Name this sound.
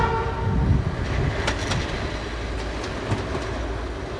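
diesel railcar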